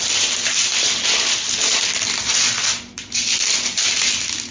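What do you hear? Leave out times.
Small plastic bags of diamond painting drills being handled and shuffled, crinkling.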